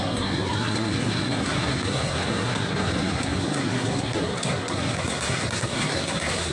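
Wind buffeting the phone's microphone: a steady, fluttering low rumble, with a few faint clicks from about two and a half seconds in.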